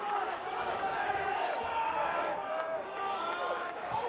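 Stadium crowd ambience: a steady murmur of many overlapping voices from spectators and players, with scattered calls.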